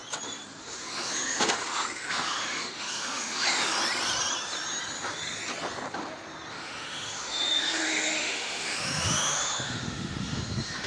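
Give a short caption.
Several 1/8-scale electric GT radio-controlled cars racing, their brushless motors whining high. The pitch keeps rising and falling as the cars accelerate, brake and pass close by.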